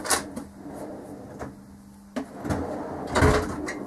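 Handling of a flexible plastic tumble-dryer hose on a workbench: a few clicks, then rustling and scraping, with one louder knock about three and a half seconds in.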